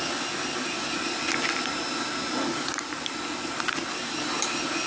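A handful of small metallic clicks and taps from a lock pick and tension tool working in the keyway of a CISA pin-tumbler rim cylinder, spread over a few seconds. A steady low background hum runs underneath.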